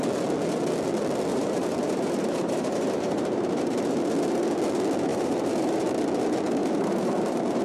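Space Shuttle Discovery's solid rocket boosters and main engines during ascent: a loud, steady, deep rushing noise that cuts off abruptly near the end.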